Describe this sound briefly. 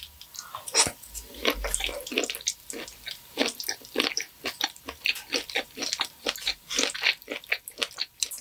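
Close-miked wet chewing and slurping of creamy fettuccine alfredo, with many quick, sticky mouth clicks and smacks.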